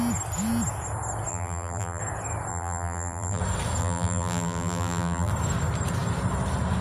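Two low hooting calls from a bird, each a quick rise and fall in pitch, within the first second, over a steady low rumble and a thin high insect whine.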